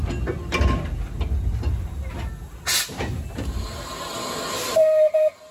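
Small steam locomotive standing with its steam hissing, a few metallic knocks over a low rumble, then two short whistle toots near the end before the sound cuts off.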